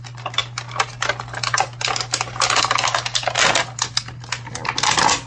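Clear plastic packaging crackling and crinkling in the hands as an action figure is freed from its bag and ties: a dense run of irregular sharp clicks, loudest about three and a half seconds in and again near the end.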